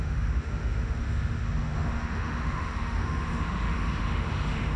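Steady outdoor background noise: a low rumble with a light hiss, with no single sound standing out.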